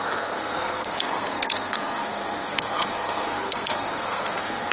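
Small, sharp metallic clicks and ticks, about nine scattered irregularly, as an Allen key is worked in the holes of a KJW M700 rifle's barrel nut and turned to loosen it.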